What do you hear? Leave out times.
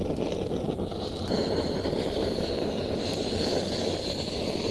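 Hose-fed gas blowtorch.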